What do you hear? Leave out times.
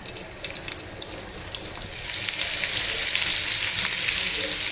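Bitter gourd slices sizzling as they fry in hot oil in a pan, with a spoon stirring them now and then.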